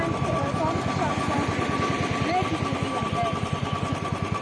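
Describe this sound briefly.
Single-cylinder Royal Enfield motorcycle engine idling with an even, quick thump.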